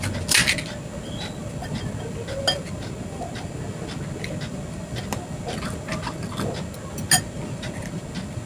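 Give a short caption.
Crisp panipuri shells being cracked open and filled, with sharp clicks and taps of a spoon against glass bowls.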